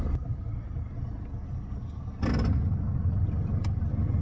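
A boat engine running with a steady low rumble. A brief loud knock or buffet comes about two and a half seconds in.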